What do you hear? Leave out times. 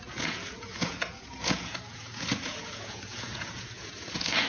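Kitchen knife chopping cabbage on a plastic cutting board.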